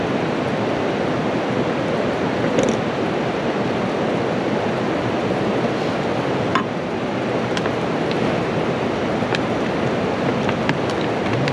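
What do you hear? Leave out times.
Steady rushing of a river.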